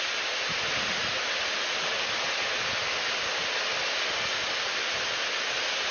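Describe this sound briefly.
Steam hissing from LNER A1 Pacific steam locomotive 60163 'Tornado' as it starts away from a stand.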